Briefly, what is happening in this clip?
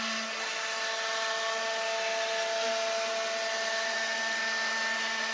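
CNC router running a cut in a wooden board.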